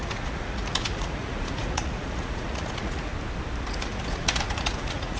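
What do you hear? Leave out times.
Computer keyboard being typed on: faint, irregular keystrokes, a few at a time with short pauses between.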